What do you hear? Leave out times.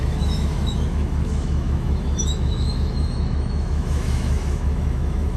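Sydney Trains Waratah double-deck electric train pulling into the platform and stopping.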